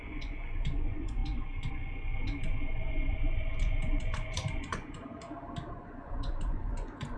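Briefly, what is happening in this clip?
Irregular clicking of a computer mouse's buttons and keyboard keys, many short sharp clicks spread throughout, over a steady low hum.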